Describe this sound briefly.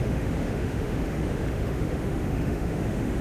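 Steady, deep hiss-like noise with no distinct events, heaviest in the bass and thinning toward the highs. It is attributed to the Soviet Venera 14 lander's surface recording on Venus.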